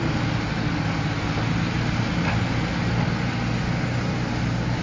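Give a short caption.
Heavy diesel dump truck engines running steadily, with a few sharp knocks.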